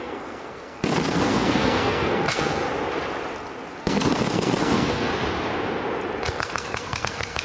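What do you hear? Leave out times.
Multi-shot fireworks cake firing without a break: a dense stream of launches and bursting shells. Fresh volleys start abruptly several times and each dies down somewhat before the next.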